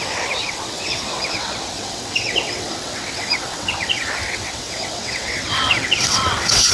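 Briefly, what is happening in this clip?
A flock of birds chirping, many short faint calls scattered through.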